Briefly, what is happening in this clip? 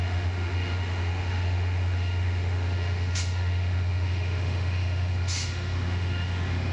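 MBTA commuter rail passenger coaches rolling steadily past over a street grade crossing behind a diesel locomotive, with the crossing signal's bell ringing steadily throughout.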